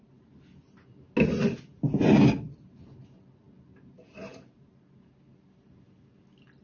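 A spoon scraping against a serving bowl twice in quick succession, about one and a half seconds in, each scrape lasting about half a second, with a fainter scrape near the middle.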